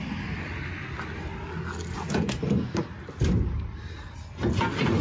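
Footsteps on gravel, then a run of sharp knocks and clunks at the back of a pickup truck and its bed, several close together about two seconds in and more near the end.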